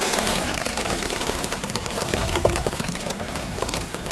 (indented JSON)
{
  "title": "Snow Flakes Falling, Malvern, Worcestershire, UK - Snow Flakes Falling",
  "date": "2020-12-08 14:39:00",
  "description": "Hard to believe but this is a brief snow shower falling onto a metal plate 400mmx400mm with a contact microphone glued to its surface. The location is Vernon's Meadow. Recorded on a MixPre 6 II.",
  "latitude": "52.08",
  "longitude": "-2.32",
  "altitude": "81",
  "timezone": "Europe/London"
}